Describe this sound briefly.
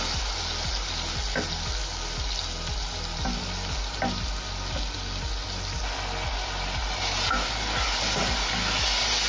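Sliced onions sizzling in hot oil in an aluminium pot, stirred with a wooden spoon, with a few sharp knocks of the spoon against the pot.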